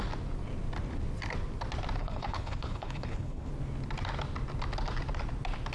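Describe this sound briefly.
Computer keyboard being typed on in several quick runs of faint key clicks as an email address and password are entered.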